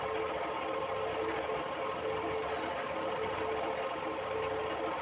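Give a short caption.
Piston air compressor running steadily with a regular chugging knock, pumping air through a hose into a tractor tyre.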